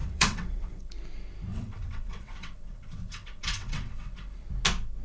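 Blaster parts knocking and clicking together as a Picatinny rail is handled and lined up against the Nerf blaster's shell: a handful of sharp, separate clicks.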